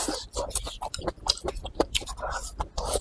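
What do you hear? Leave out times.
Close-miked eating sounds: irregular wet mouth clicks and smacks of a person chewing and biting, starting on a mouthful of stir-fried sweet potato leaf tips.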